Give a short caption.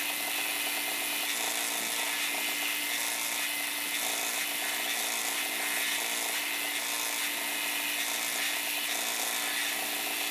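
Scheppach BTS 900 belt sander running with a steady motor hum while a steel knife blade is ground against its sanding belt.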